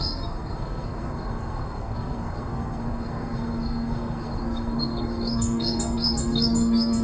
Schöneberger Südgelände, Berlin - pedestrian bridge, entrance to park, ambience
on the iron pedestrian bridge, entrance to art & nature park Schöneberger Südgelände, which is closed during the night and opens 9:00am. Area ambience with trains, heard on top of the bridge.
(Sony PCM D50, DPA4060)